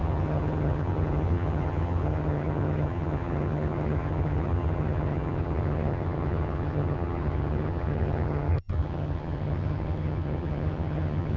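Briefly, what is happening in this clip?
Steady low rumble of the Trillium-class self-unloading lake freighter CSL Welland passing close by.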